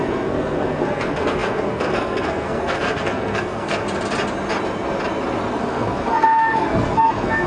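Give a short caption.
Freight train wagons rolling over the track: a steady rumble and rattle of wheels on rails.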